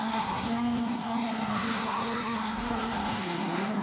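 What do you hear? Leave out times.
Several 2.1 Modified race cars' engines running hard together, their pitch rising and falling over and over as they accelerate and ease off around the oval.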